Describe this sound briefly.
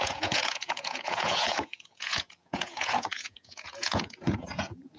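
Empty cardboard trading-card box being handled and opened up, giving an irregular run of crackles, rustles and taps.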